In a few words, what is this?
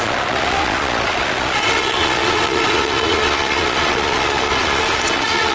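train horn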